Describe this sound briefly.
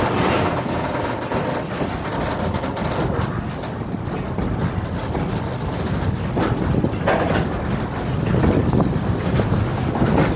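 Freight train of log-loaded timber wagons rolling past close by: a steady rumble of steel wheels on the rails, with repeated clicks and knocks as the wagons pass over the track.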